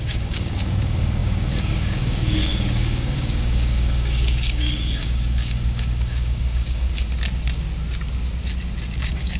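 A knife blade scraping the scales off a tilapia on a wooden block: a quick, irregular run of sharp scratchy clicks. A low rumble runs underneath, strongest through the middle.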